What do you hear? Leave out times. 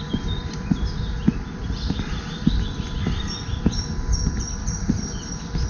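Footsteps of someone walking along a path, over a low rumble.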